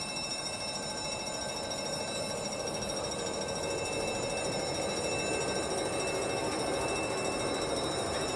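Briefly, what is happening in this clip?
Level crossing warning bell ringing continuously while the barriers are down.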